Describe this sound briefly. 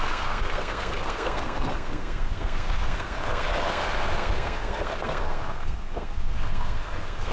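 Water gently lapping and trickling in calm sea, a soft uneven splashing with small ticks that swells and eases a few times.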